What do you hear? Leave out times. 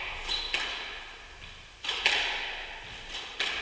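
Squash rally.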